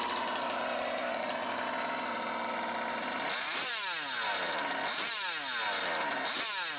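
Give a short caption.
OBR 57cc twin-cylinder two-stroke engine in a 1/5-scale RC car idling.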